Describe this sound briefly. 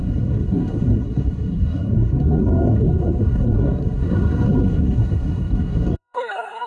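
Wind buffeting the microphone over choppy sea waves.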